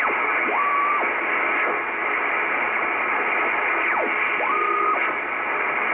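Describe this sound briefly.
Icom IC-R8500 communications receiver in upper-sideband mode being tuned across the 24 MHz shortwave range: a steady hiss of band noise, with a few brief whistles as carriers slide past the dial.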